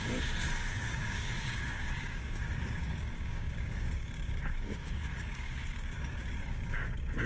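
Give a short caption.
KTM 300 XC-W TPI's fuel-injected two-stroke single-cylinder engine revving up and down as the bike is ridden over a muddy dirt track, with a steady wind rush on the microphone.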